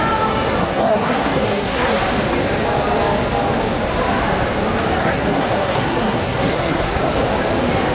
Medellin Metro Walla Calm FormatA
Walla from a Medellin's metro station in a calm day Ambisonics Format A. Recorded with Zoom H3-VR.
Ambience, Waiting-Subway, Subway, Walla, Metro-Calm, Crowd